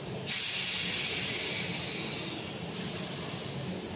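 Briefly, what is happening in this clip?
Mexico City Metro train standing at the platform with a steady low hum, while compressed air vents from its pneumatic system.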